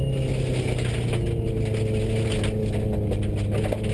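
Subaru rally car's flat-four engine heard from inside the cabin, its note dipping slightly at the start and then holding steady, with gravel crackling against the underside of the car.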